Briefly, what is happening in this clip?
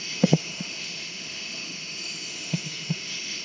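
Steady chirring chorus of crickets, with a few short, soft, low thumps scattered through it.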